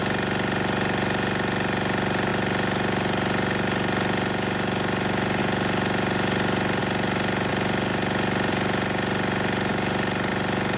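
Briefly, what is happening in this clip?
Denyo DA-2405 diesel generator engine running steadily under a 1500 W heater load, fuelled with diesel emulsified with 20 wt% water. The engine speed holds even throughout.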